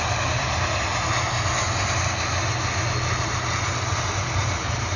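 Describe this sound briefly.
HO-scale model passenger train rolling past on the track.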